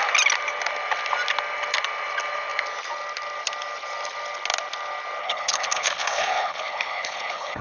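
Light plastic clicks and rattles as the lower grille of a 2015-2017 Mustang front bumper is handled and pressed onto its retaining clips, with one sharper click about four and a half seconds in. A faint steady whine runs underneath.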